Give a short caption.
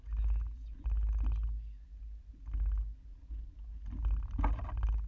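A man talking in short phrases over a heavy, steady low rumble of wind on the microphone.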